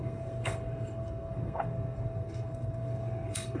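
A person gulping a drink straight from a glass bottle, with about three faint swallows over a steady low hum.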